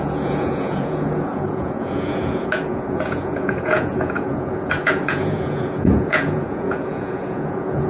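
Scattered clicks and knocks of hard plastic as a small red spout cap is fitted into the lid of a plastic candy jar. There are about half a dozen sharp clicks in the middle of the clip, and the loudest is a knock with a dull thud about six seconds in.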